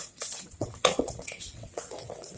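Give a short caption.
Cream sauce of evaporated milk and cream simmering in a pot as a wooden spatula stirs it, with scattered small pops and clicks of bubbling and stirring.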